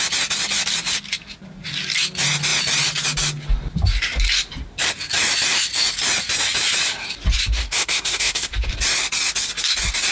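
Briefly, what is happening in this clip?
Aerosol spray-paint can hissing in repeated bursts, each a spraying pass of black paint onto the mower's fuel tank and air filter housing, with short pauses between passes.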